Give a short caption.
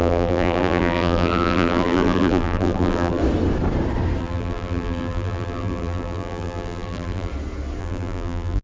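Nemesis Reborn inverted steel roller coaster train running past on its track.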